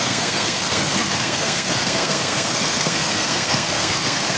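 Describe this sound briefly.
A small waterfall pouring over a rock lip into a shallow stream pool, splashing steadily.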